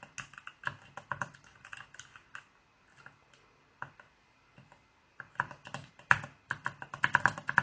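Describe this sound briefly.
Keystrokes on a small 23-key mechanical macropad: scattered presses of the key switches.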